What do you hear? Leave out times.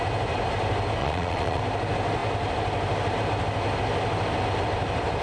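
A motor running steadily: a loud, even drone with no change in pitch.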